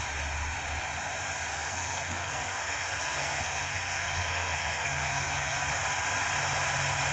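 Distant John Deere tractor engine running steadily while pulling a cultivator through the field, slowly getting louder as it comes closer.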